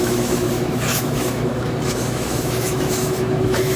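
Dry sugar and cornstarch being stirred in a stainless steel bowl, a faint, repeated scraping swish of the utensil through the dry mix. A faint steady hum runs underneath.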